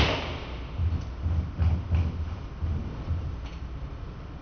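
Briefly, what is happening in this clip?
Thousands of H5 plastic toppling dominoes falling in a long chain reaction.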